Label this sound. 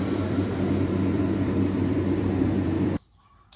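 mechanical hum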